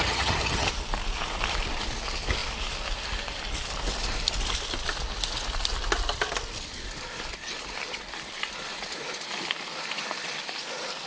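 Bicycle rolling fast down a gravel and dirt forest track: tyres crunching over stones, with many sharp clicks and rattles, and a heavy wind rumble on the microphone. About seven seconds in, the rumble drops away and the rolling noise gets quieter.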